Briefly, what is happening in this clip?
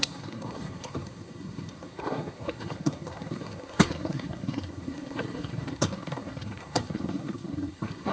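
Antique hand-operated wooden-tub washing machine being worked by its side lever, the iron linkage and gearing clattering and clicking irregularly.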